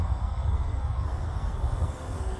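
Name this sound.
insects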